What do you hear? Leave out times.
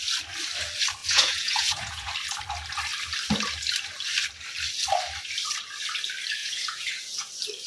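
Rice being rinsed by hand in a bowl of water: faint, irregular swishing and splashing.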